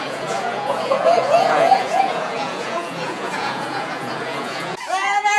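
Busy restaurant chatter, many voices at once, with a nearby laugh and a short "hi". Near the end the sound cuts suddenly to a single louder, clearer voice.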